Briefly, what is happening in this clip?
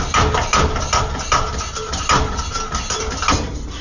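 Coleman Dual Fuel camp stove being pumped up.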